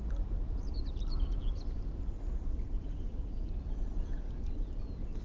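Outdoor ambience on open water: a steady low rumble of wind on the microphone, with a few faint bird chirps about a second in.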